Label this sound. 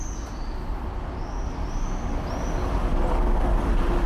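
car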